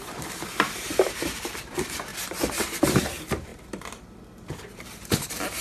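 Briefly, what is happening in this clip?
Cardboard packaging and plastic wrapping being handled: a run of irregular light knocks, clicks and crinkling rustles as a box is lifted and moved and a plastic-bagged item taken out.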